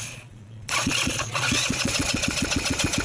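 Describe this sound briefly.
Freshly rebuilt Kymco Like 150cc single-cylinder scooter engine being cranked over for a compression test, with a compression gauge screwed into the spark plug hole: fast, even chugging pulses in two runs.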